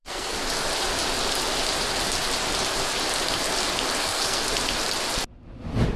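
Steady rain falling, loud and even, with many sharp drop ticks through it. It cuts off suddenly about half a second before the end.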